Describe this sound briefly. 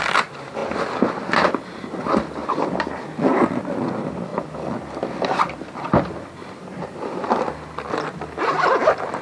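Irregular rustling, scraping and crunching close to the microphone.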